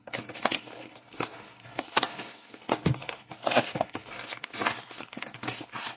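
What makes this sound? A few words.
wrapper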